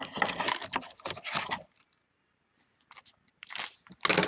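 Baseball card packs and cards being handled, with paper wrappers crackling and tearing. There is a run of rustling over the first two seconds, a short pause, then a louder burst of tearing and crinkling near the end.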